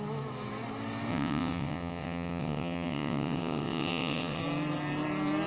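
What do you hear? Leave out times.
Several 1.6-litre race cars' engines revving hard as the cars pass one after another, their pitches overlapping and rising and falling with throttle and gear changes.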